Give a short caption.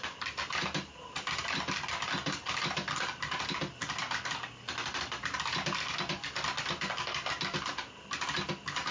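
Fast, continuous typing on a bolt-modded IBM Model M Space Saving Keyboard.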